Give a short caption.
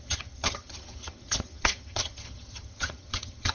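A deck of tarot cards being shuffled by hand.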